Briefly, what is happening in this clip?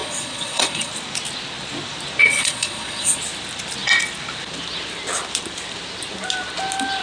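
Sharp, irregular clinks and taps of a metal spoon against a frying pan and a stainless steel stockpot.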